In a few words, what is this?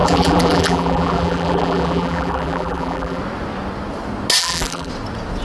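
air rifle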